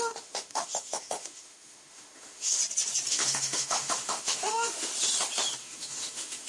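Rottweiler puppies at play: two short yelps, a little under half a second in and about four and a half seconds in, over scuffling and rustling that gets louder about two and a half seconds in.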